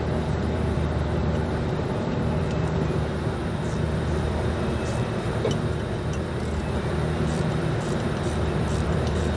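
Steady low hum and rushing noise of running air-conditioning machinery. About five and a half seconds in comes one sharp metal click as a hand tool works the bolts on the filter drier housing cover.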